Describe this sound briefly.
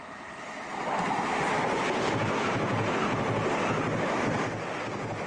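Class 379 Electrostar electric multiple unit passing close at speed.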